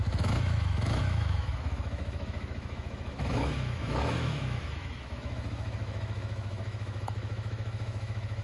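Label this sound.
motorcycle engine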